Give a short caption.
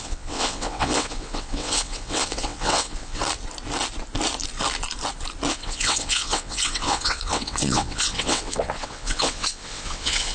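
A person biting into and chewing a block of frozen matcha ice, a dense, continuous run of hard crunches and cracks.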